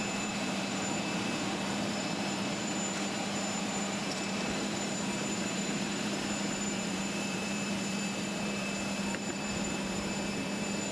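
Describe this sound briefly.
Steady turbine whine and hum from the parked prototype Boeing 737-100 with its systems powered, while its built-in forward airstair extends under power from the fuselage.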